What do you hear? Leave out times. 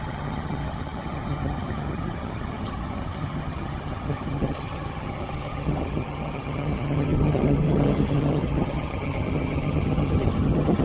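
Case IH Steiger 500 HD four-wheel-drive tractor's diesel engine running under load as it pulls a Tiger-Mate 200 field cultivator through stubble.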